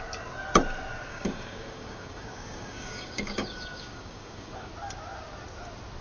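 A few sharp clicks of a metal fork against a ceramic plate, the loudest about half a second in, with faint birdsong behind, including a quick run of high chirps midway.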